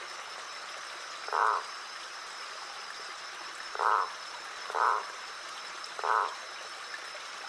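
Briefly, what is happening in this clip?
Frogs calling.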